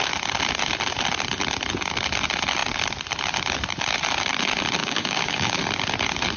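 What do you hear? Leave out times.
Phantom Storm Runner ground fountain firework burning: a continuous loud rushing spray of sparks, thick with fast crackling.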